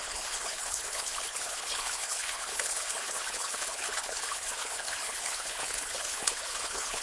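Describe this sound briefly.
Shallow stream flowing over rocks: a steady, unbroken rush and trickle of water.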